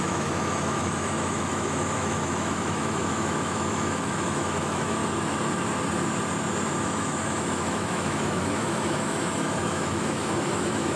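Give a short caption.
Dynamic WT9 ultralight's engine and propeller droning steadily in flight, heard from inside the closed cockpit, with wind noise over the canopy.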